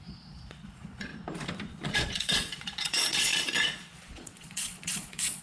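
Metal hand tools and brake parts clinking and knocking against each other during a rear brake caliper job, loudest about two to three and a half seconds in. Near the end comes a run of quick, even clicks like a ratchet wrench turning a bolt.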